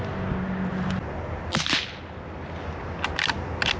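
A Henry Golden Boy .22 LR lever-action rifle firing a CCI Quiet low-velocity round: a single sharp crack about two seconds in. Near the end comes a quick run of sharp metallic clicks as the lever is worked.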